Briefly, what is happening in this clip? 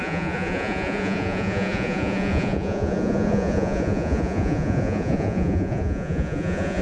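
Snowmobile engine running while the sled is ridden, its pitch repeatedly rising and falling as the throttle is opened and eased off.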